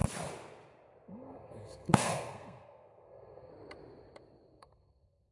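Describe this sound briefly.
Gunshots.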